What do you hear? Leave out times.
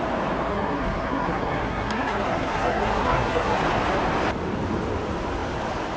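Boeing 787 airliners' jet engines running, a steady rushing noise mixed with strong gusty wind on the microphone.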